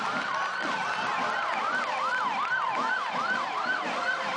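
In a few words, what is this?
siren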